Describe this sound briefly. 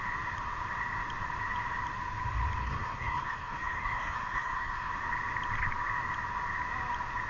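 Car driving along a road: a low rumble from the tyres and engine that swells now and then, under a steady high-pitched tone that holds throughout.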